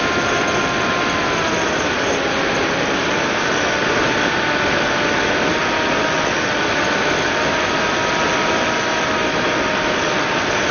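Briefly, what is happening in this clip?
Ritewing Drak flying wing's electric motor and propeller whining in flight, heard from the onboard camera over loud wind rush on the microphone.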